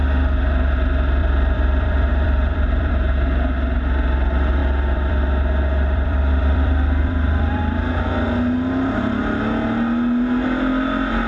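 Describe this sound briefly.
Pro Truck race truck's engine heard from inside the cockpit while lapping a short oval.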